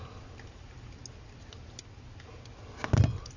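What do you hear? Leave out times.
Wire stripper working insulation off a thin blue wire: a few faint clicks and snips.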